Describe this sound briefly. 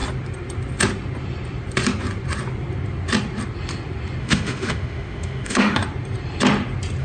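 Kitchen knife chopping on a plastic cutting board while slicing red chilies.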